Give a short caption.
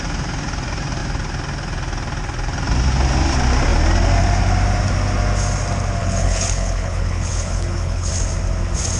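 Belarus tractor's diesel engine and the stuck UAZ Patriot's engine running while the tractor tows the SUV out of deep mud ruts.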